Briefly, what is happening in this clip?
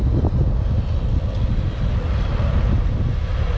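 Wind buffeting a helmet-mounted camera's microphone while cycling, a steady low rumble.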